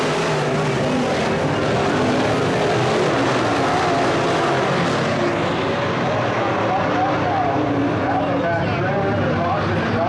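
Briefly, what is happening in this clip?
A field of IMCA Modified dirt-track race cars with V8 engines running together around the oval: a steady, layered engine noise with several pitches rising and falling as the cars pass.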